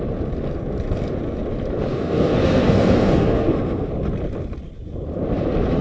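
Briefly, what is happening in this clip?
Wind buffeting a helmet-mounted camera's microphone as a downhill mountain bike descends at high speed, mixed with the rattle of tyres and bike over a rocky dirt trail. The noise swells and eases with speed.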